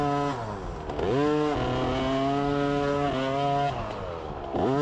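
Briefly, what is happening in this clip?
Dirt bike engine heard from on the bike while riding a trail, revving up and easing off again and again.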